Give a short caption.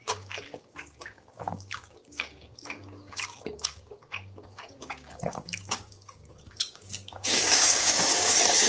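Close-up slurping of bibimmyeon noodles.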